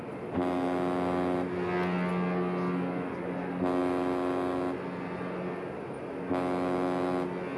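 Cruise ship's horn sounding a deep, many-toned blast as the ship departs. It starts about half a second in and swells again about three and a half seconds in and near the end, with the low notes hanging on in between.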